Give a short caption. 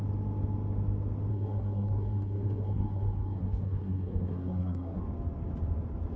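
Jeep Cherokee XJ running on a winding mountain road, its engine and road noise heard from inside the cabin as a steady drone; the engine note shifts in pitch a couple of times.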